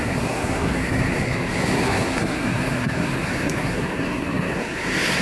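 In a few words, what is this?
waves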